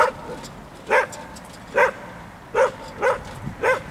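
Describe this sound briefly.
A dog barking at a mock bear on a cart, in short runs of one to four quick barks with brief pauses between them.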